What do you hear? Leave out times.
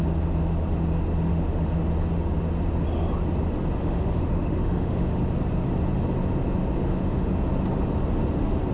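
MAN 4x4 truck's diesel engine running while driving, a steady low drone over road noise.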